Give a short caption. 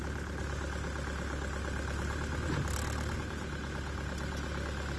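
Diesel engines of a Mahindra 675 DI tractor and a JCB backhoe running steadily while the backhoe works to free the stuck tractor from deep mud.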